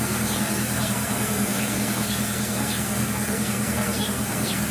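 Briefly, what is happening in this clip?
Steady low hum under a hiss of background noise.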